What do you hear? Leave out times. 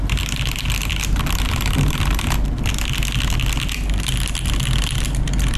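Mechanical keyboard with lubed Banana Split linear switches and an aluminium plate (Geonworks F2-84) being typed on. It opens with a fast run of keystrokes.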